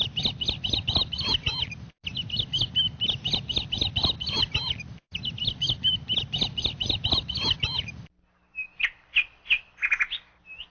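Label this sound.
bird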